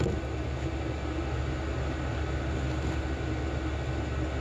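Steady low mechanical hum of background room noise, with one short, sharp sound just after the start.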